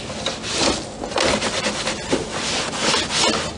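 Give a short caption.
A cloth wiping and rubbing over the plastic parts inside an open printer: soft, irregular swishes with scattered light clicks and taps.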